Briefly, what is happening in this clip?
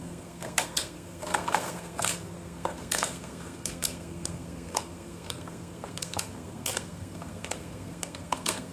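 Plastic bottle crackling and clattering in irregular clicks as a German Shepherd puppy chews it and paws it about on a concrete floor.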